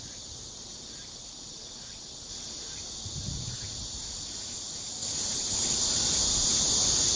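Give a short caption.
Cicada chorus: a steady, high-pitched buzz that swells gradually louder.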